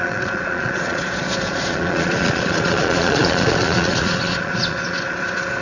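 Tissue paper wetted with isopropyl alcohol rubbed back and forth over a graphics card's GPU die, a faint soft scratchy rubbing as dried-out thermal paste is wiped off. A faint steady hum runs underneath.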